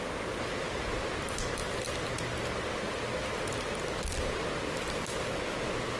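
Clear plastic protective film being peeled off a smartphone and handled: a few short crackling clicks and one louder tap about four seconds in, over a steady hiss.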